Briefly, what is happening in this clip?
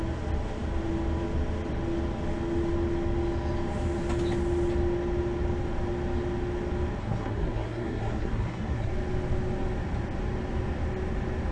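Electric locomotive running along the line, heard from its driver's cab: a steady rumble of wheels on track with the whine of the traction drive.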